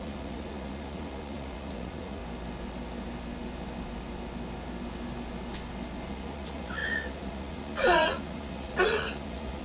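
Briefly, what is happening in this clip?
Steady background hum throughout.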